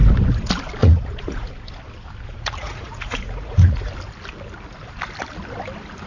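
A kayak being paddled: water splashing and lapping against the hull, with two sharp low knocks, about half a second in and about three and a half seconds in.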